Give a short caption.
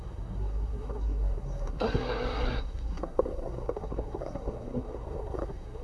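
Low, steady rumble of a car's engine and tyres heard from inside the cabin while driving slowly in traffic. A few brief, brighter sounds cut in over it.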